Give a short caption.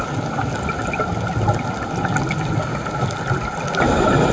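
Muffled underwater sound through a camera's waterproof housing: scuba regulator breathing.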